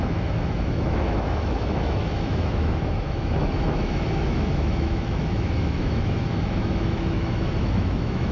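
Steady drone of a ship's engines under the rush of its wake and the rough sea against the hull.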